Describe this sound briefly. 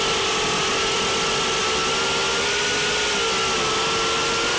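Motors of a KingKong 90GT micro FPV quadcopter whining in flight, their pitch drifting up and down with the throttle, under a loud, steady hiss.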